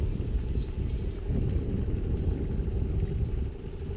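Motorboat engine running nearby: a steady low rumble with a faint constant hum over it.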